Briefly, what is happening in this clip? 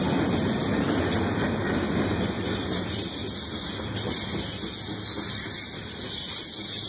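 Tank cars of a freight train rolling past close by: a steady rumble of steel wheels on rail with a hiss on top and occasional clicks as the wheels cross rail joints.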